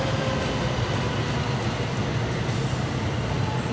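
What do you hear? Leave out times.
JR West Special Rapid electric train running past at high speed, a steady rumble of wheels and motors with whining tones that slowly fall in pitch.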